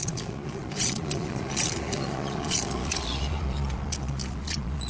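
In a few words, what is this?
ratchet wrench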